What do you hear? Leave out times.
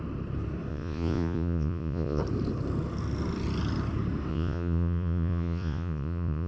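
A motor vehicle's engine running steadily with road noise while driving in traffic.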